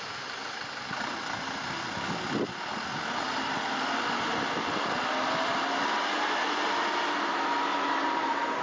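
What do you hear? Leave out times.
Omega Lift Mega Series 10MS rough-terrain forklift's engine running while the forklift raises a 10,000 lb concrete block on its mast, with a few sharp clanks.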